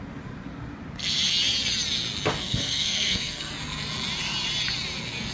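Small electric gear motor of a homemade Theo Jansen walker switching on about a second in and buzzing steadily as it drives the wooden legs, its whine wavering up and down in pitch. A single sharp click from the linkage comes a moment later.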